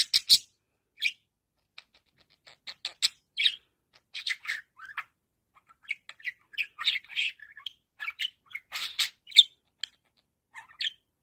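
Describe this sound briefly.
A budgerigar chattering and warbling in irregular bursts of high chirps.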